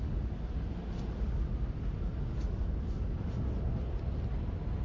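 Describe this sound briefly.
New York City subway train of R160 cars pulling into an elevated station, with a heavy steady rumble and a run of wheel clicks over rail joints. Its motor whine falls steadily in pitch as the train brakes to a stop.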